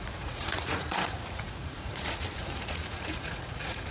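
Small objects being handled by a puppy: two brief knocks about half a second apart, a little over half a second in, then faint rustling.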